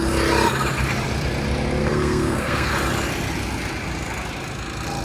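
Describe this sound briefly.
Go-kart engines buzzing around a track.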